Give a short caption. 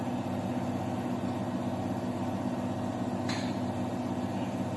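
A steady low machine hum.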